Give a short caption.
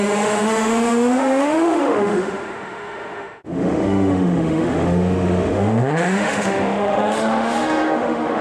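Supercar engines, a Ferrari and an Aston Martin among them, accelerating hard and revving, pitch climbing through the gears and rising and falling with blips of the throttle. The sound changes abruptly several times as one car gives way to another.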